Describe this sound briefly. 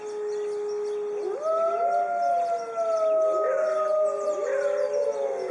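A pack of Arctic wolves howling in chorus, several voices overlapping in long howls that rise and fall in pitch.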